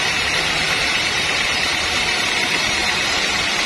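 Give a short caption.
A band sawmill running steadily, its blade cutting lengthwise through a teak log.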